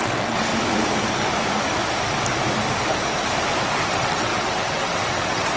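Steady rush of a shallow creek running over rocks.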